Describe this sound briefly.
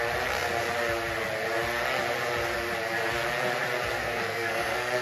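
Motorcycles riding inside a steel-mesh globe of death, their engines running at high revs. The pitch rises and falls in repeated waves as they loop around the cage.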